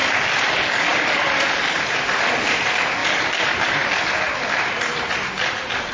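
Applause from many legislators seated in a large parliamentary chamber: dense, steady clapping that eases slightly near the end, greeting the close of a speech.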